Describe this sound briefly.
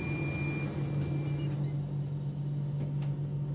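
Cabin sound of a KAMAZ-6282 electric bus standing at a stop: a steady low electric hum throughout.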